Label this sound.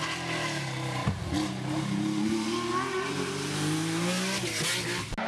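rally car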